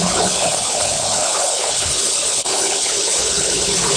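Kitchen faucet running steadily while rice is rinsed under it to wash off the starch.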